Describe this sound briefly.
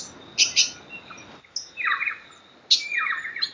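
Small songbirds calling.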